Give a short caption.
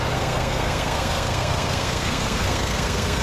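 Sawmill machinery running.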